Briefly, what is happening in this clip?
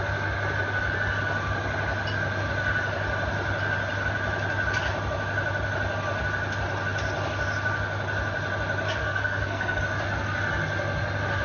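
A steady mechanical drone with a constant low hum that holds unchanged throughout, with a few faint clicks over it.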